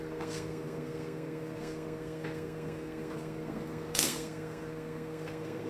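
A steady low hum made of several held tones, with a few light clicks and one sharper knock about three and a half seconds in.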